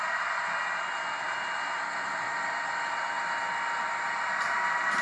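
H0-scale Roco ST44 model diesel locomotive running along the layout track with a steady whine and hiss. Two short clicks come near the end, then the sound cuts off abruptly as a short circuit drops the power.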